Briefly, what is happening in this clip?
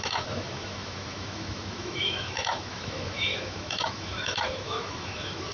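Computer mouse clicking: about six sharp, separate clicks at uneven intervals, each a quick press-and-release.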